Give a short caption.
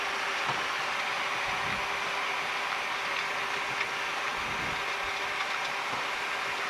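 Steady cockpit noise of a Boeing 737 taxiing: a constant hiss of air conditioning and engines at idle, with a steady hum running through it. A few soft low thumps come through.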